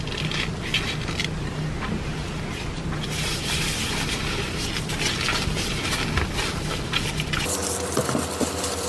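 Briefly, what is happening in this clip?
Gloved hands working hot, sticky glutinous rice-cake dough on a starch-dusted wooden board: soft squishes, pats and scrapes as the dough is stretched and pressed into the starch.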